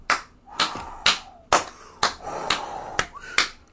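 A man clapping his hands in excitement: about nine sharp claps, roughly two a second.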